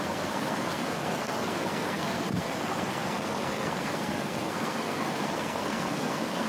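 Steady rushing noise, with one brief low thump about two and a half seconds in.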